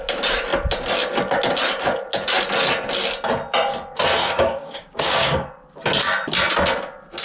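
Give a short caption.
Metal ratcheting clicks and scraping as the log clamp attachment is fitted and tightened onto a Woodland Mills HM126 sawmill's galvanized steel track: a dense run of clicks.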